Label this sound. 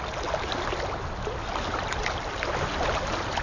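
waves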